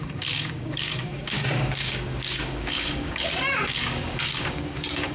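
Hand ratchet clicking in quick back-and-forth strokes, about two a second, as it tightens a screw holding a scooter's rear tire-hugger fender.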